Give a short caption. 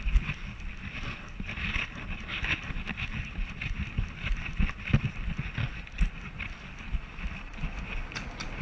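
Handling noise from a camera riding on a walking Border Collie's harness: a constant rumble of knocks and bumps with wind on the microphone and fur rubbing against it, and road traffic going by.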